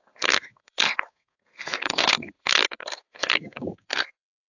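Footsteps crunching on dry grass and pine litter: a string of short crunches about every half second as a walker climbs a slope.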